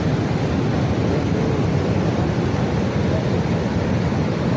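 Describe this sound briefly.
Turbulent floodwater rushing steadily.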